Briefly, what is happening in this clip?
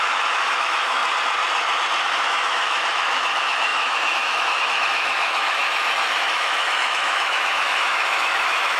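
Model train running along the track: a steady mechanical whirr of motor and gears with the rattle of wheels on the rails.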